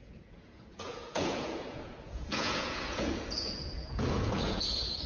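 Squash ball being hit back and forth in a doubles rally: a series of sharp cracks of racket on ball and ball on wall, roughly a second apart, with sneakers squeaking on the hardwood floor from about the middle on.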